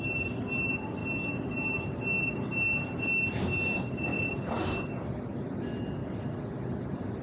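Train door-closing warning: a high beep repeating about twice a second for about five seconds, ending in one loud thump as the doors shut. A low steady rumble from the stationary train carriage sits underneath.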